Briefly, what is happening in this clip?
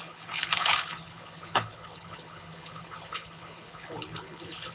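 Tomato-based stew simmering and bubbling in a pot while a wooden spatula stirs it.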